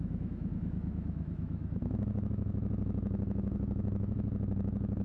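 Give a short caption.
Triumph Scrambler 1200 XC's parallel-twin engine running at low road speed, mostly on a steady light throttle.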